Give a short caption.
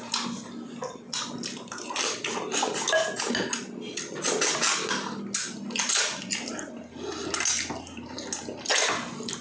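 Close-miked mukbang eating: irregular wet chewing and mouth sounds on soft, gelatinous stewed balbacua meat and skin, with a spoon now and then clinking against a dish.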